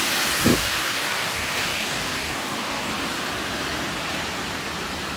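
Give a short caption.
A train crossing a river bridge.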